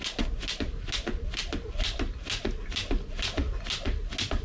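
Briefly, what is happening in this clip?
Jump rope slapping the ground with each skip.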